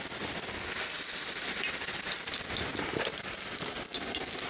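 Bacon cornbread batter patties frying in melted lard in a cast iron skillet: a faint, steady sizzle with scattered small crackles.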